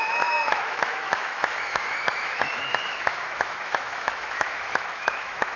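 Audience applauding, with a couple of drawn-out cheers over the clapping in the first half; the applause slowly dies down.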